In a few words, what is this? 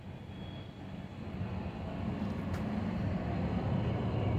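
vehicle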